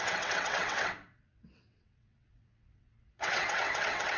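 Mini electric sewing machine stitching a seam through fleece, a rapid even run of needle strokes. It stops about a second in and starts again about two seconds later.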